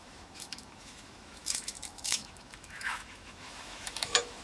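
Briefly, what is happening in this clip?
Scattered light clicks and short scrapes of a 3D-printed PETG part being lifted off a taped printer bed and handled.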